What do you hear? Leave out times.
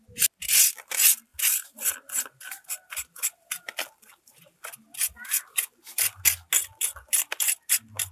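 Machete blade scraping the charred skin off a whole grilled snakehead fish on a stick, in many quick, irregular strokes.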